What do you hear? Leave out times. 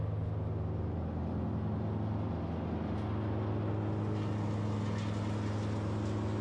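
Wood chipper's engine running steadily at a constant pitch while hedge branches are fed into it.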